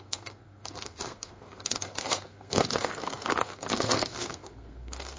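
Crinkling of clear plastic sticker packets as they are handled and flipped through in a stack, coming in several bursts with short pauses between.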